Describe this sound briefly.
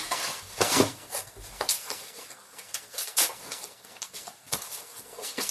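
Handling noise from a pushchair: irregular plastic clicks and knocks mixed with fabric rustling and scraping as the seat unit and frame are worked by hand.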